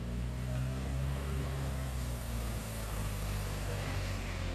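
Street traffic: a motor vehicle's engine runs close by with a steady low drone, while road noise swells and fades through the middle.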